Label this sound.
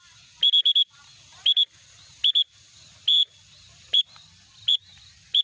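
whistle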